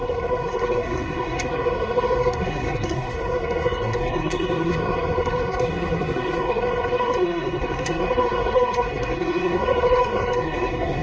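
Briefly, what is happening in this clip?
Fire engine's two-tone siren sounding without a break, alternating evenly between a high and a low note, heard from inside the cab over the truck's engine running.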